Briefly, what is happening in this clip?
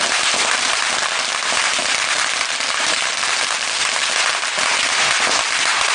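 A string of 5,000 firecrackers burning through in one continuous, rapid crackle of countless small bangs, without a break.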